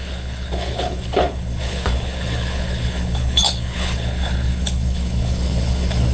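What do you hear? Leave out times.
A few sharp metallic clicks and clinks as the outboard's metal bearing carrier and reverse gear are handled on the bench while an O-ring is worked on.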